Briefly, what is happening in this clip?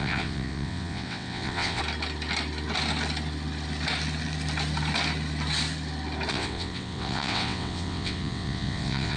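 Kobelco mini excavator's diesel engine running steadily, dipping briefly now and then, with scattered knocks and clanks from the machine working.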